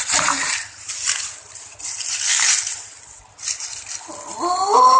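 Clear plastic packaging rustling and crinkling in irregular bursts as parts are unwrapped. Near the end a child's drawn-out voice rises in pitch and is the loudest sound.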